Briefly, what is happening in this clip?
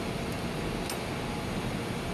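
Steady background hum, with two small metal clicks: a screwdriver and screws against the steel mounting of a replacement microwave magnetron as the screws are started.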